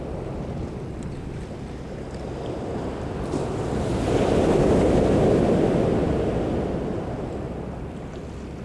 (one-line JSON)
{"title": "Allée Lecourtois, Saint-Pair-sur-Mer, France - 008 AMB MER ST PAIR SUR MER GROSSES VAGUES MIX PRE 6 HAUN MBP 603 CARDIO ORTF", "date": "2021-05-26 17:39:00", "latitude": "48.81", "longitude": "-1.57", "altitude": "6", "timezone": "Europe/Paris"}